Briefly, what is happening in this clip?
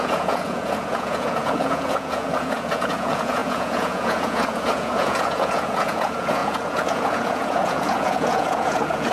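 Valmet 840.3 forwarder's diesel engine running under load as the loaded machine crawls through deep mud on tracked bogie wheels.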